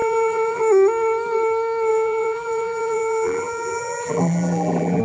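Boxer dog howling: one long, steady howl that breaks into a lower, wavering note about four seconds in and stops just before the end.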